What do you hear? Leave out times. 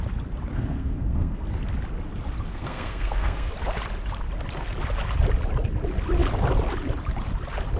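Water rushing and swishing along the hull of a heeled sailboat under sail, with wind buffeting the microphone as a steady low rumble.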